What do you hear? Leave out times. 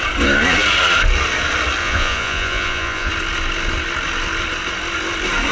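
1995 Honda CR250R single-cylinder two-stroke dirt bike engine with a full Pro Circuit exhaust, under way on the trail.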